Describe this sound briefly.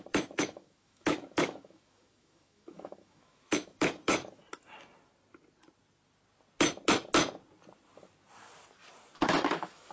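Hammer striking a punch or screwdriver set in the clutch hub of a two-stroke moped engine.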